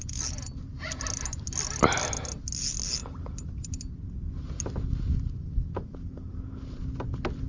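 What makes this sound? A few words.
fishing reel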